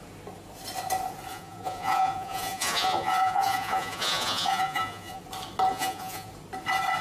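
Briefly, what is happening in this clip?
Corn kernels sizzling in butter in a stainless steel frying pan, stirred and scraped with a spatula.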